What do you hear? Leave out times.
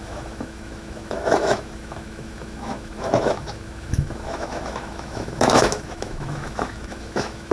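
A long, packing-taped cardboard box being cut and torn open by hand with a knife: scattered short rustles, scrapes and cardboard tears.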